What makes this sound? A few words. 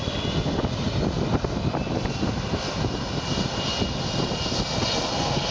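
jet engine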